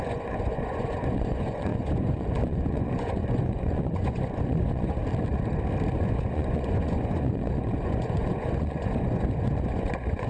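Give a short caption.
Wind rushing over a bike-mounted camera's microphone, mixed with tyre and road rumble, as a road bike rides at speed: a loud, steady, low-heavy rushing noise that buffets unevenly.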